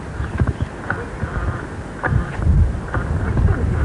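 Footsteps on paving: irregular light knocks and scuffs, over bursts of low rumble on the microphone.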